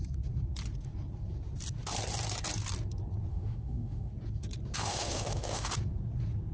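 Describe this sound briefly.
Salt crystal soap being unmolded.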